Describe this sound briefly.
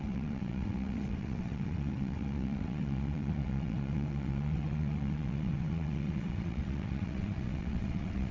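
Boeing 737-800's CFM56-7B turbofan engines heard from inside the cabin.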